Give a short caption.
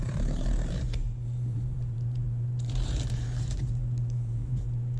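Utility knife blade slicing the packing tape along the seam of a cardboard box: a scraping, tearing hiss in two long strokes, over a steady low hum.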